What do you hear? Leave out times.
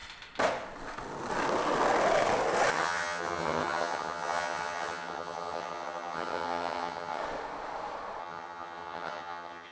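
Skateboard rolling fast down a steep, rough street.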